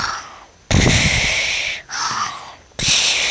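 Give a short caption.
A person imitating snoring with noisy breaths in and out.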